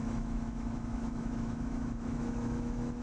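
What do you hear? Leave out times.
Car engine heard from inside the cabin while lapping a race track, its note climbing through the revs and dropping several times with gear changes and lifts, over steady road and wind noise.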